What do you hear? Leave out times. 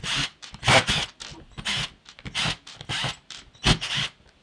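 Screwdriver turning out the screws of a plastic power-tool battery pack case.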